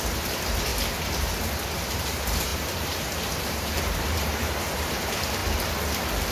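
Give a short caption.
Steady rain falling on a clay-tile roof and leafy shrubs, a dense, even patter of drops, with a low, uneven rumble underneath.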